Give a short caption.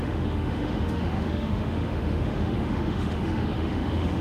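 Steady road and engine rumble inside the cabin of a car driving along a highway.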